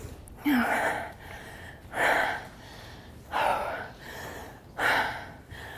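A woman breathing hard, loud gasping breaths about once every second and a half: she is out of breath from a set of burpees.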